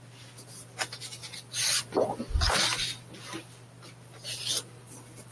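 A few faint rustling and rubbing noises, the loudest around one and a half to two and a half seconds in with a soft low bump, and a brief one near the end, over a faint steady hum.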